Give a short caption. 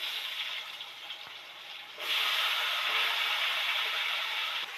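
Potato pieces dropped by the handful into hot oil in a kadai, sizzling. The sizzle surges with each drop.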